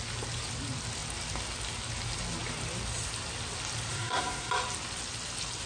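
Chicken breasts and mushrooms sizzling steadily as they fry in a pan. Near the end, two sharp knocks about half a second apart.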